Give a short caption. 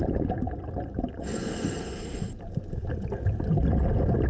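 Scuba diver breathing through a regulator underwater: a continuous low bubbling rumble of exhaled air, broken by a few short hisses of inhaled air through the regulator.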